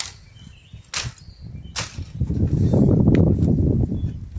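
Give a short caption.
Machete strokes chopping through dry bracken fern and brush.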